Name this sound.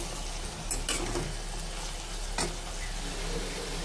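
frying food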